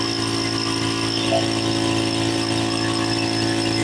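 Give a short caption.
Petrol pressure washer's small engine running steadily with its pump whine.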